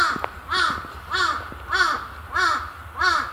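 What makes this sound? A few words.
crow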